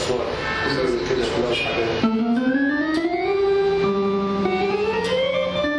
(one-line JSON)
{"title": "Orgue électrique au marché de Bab el-Louk", "date": "2010-02-10 11:56:00", "description": "Monsieur Youssef, accordeur de piano dont la boutique est située au premier étage du marché de Bab el-Louk au Caire essaie pour nous son orgue électrique.", "latitude": "30.04", "longitude": "31.24", "altitude": "28", "timezone": "Africa/Cairo"}